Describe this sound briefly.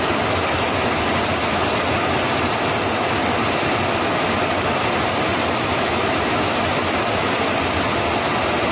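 Rain falling steadily, an even unbroken hiss.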